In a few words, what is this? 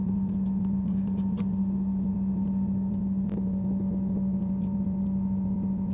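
hum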